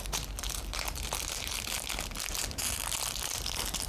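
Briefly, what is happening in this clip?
Thin clear plastic packaging crinkling as it is handled and worked at with scissors, a quiet, busy run of small crackles.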